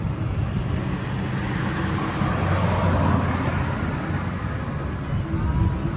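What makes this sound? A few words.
engine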